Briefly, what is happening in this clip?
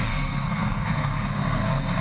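Honda Gold Wing motorcycle engine running steadily at road speed through mountain curves, its pitch drifting a little, with wind rushing over the bike-mounted microphone.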